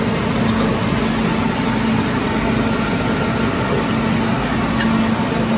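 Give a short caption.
Steady whir of rack-server cooling fans in a server room, with a low hum held underneath.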